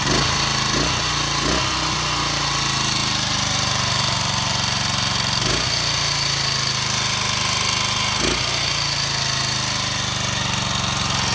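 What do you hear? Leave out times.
1942 AJS 16M (Matchless G3L) 350cc single-cylinder engine running steadily at idle on a newly fitted carburettor.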